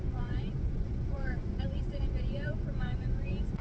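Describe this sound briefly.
Steady road and engine rumble inside a moving car's cabin.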